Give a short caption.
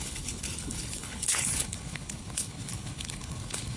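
Wood fire crackling and popping under a stone griddle, with a faint hiss and scattered sharp cracks.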